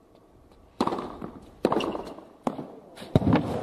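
Tennis ball struck by rackets in a rally: the serve, then three more sharp hits less than a second apart.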